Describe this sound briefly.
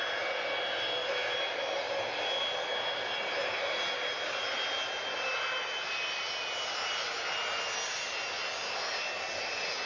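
Boeing 757 freighter's twin jet engines running at taxi power as it rolls by.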